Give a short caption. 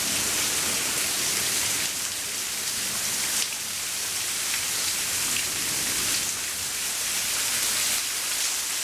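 Steady rain with thunder.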